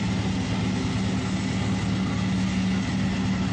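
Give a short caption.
Drum wood chipper running steadily with no wood being fed, a loud even hum with a strong low tone and no chipping impacts.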